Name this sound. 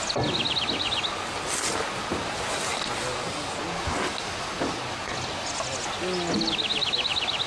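songbird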